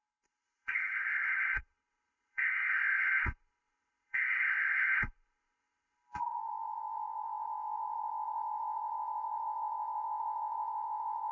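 Emergency Alert System alert tones: three short bursts of SAME header data tones, each just under a second long, then, about six and a half seconds in, the steady two-tone EAS attention signal (853 and 960 Hz), which holds to the end.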